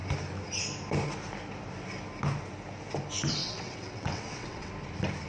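Hands patting and pressing a rolled-out sheet of bread dough against a plastic baking mat: a handful of soft, irregular taps with a little rustle of skin on dough.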